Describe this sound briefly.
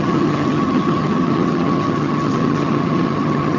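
Cabin noise of a New Flyer D40LF transit bus cruising at highway speed: its Cummins ISL six-cylinder diesel and Allison B400R automatic transmission running steadily under road and tyre noise, with a steady high whine throughout.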